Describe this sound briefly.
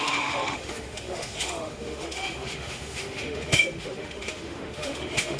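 A sheep bleating.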